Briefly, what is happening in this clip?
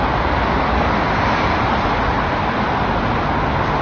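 Steady hum of distant road traffic.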